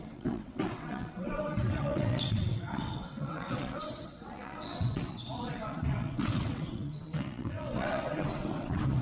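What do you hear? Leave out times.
A futsal ball being kicked, passed and bouncing on a sport-court floor during play, heard as irregular thuds in a large echoing hall. Players call out over it, and short high squeaks come through now and then.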